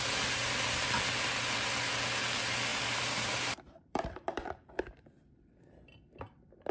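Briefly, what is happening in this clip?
Sliced onions sizzling steadily in a hot wok with perilla oil and oyster sauce.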